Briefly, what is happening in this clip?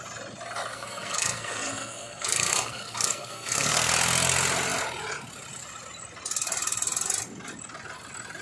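Diesel engines of a JCB 3DX backhoe loader and a Mahindra tractor running while the backhoe loads soil into the tractor's trailer.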